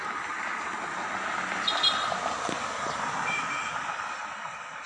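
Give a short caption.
A vehicle passing by.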